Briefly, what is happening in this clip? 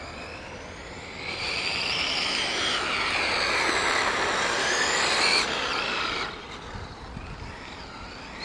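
Electric radio-controlled model car's motor and drivetrain whining as it is driven, the pitch rising and falling with each burst of throttle. It comes in three runs.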